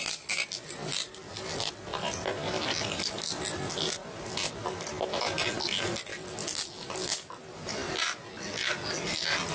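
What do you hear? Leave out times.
Close-miked eating sounds of a person chewing roast chicken: many quick, irregular mouth clicks and smacks.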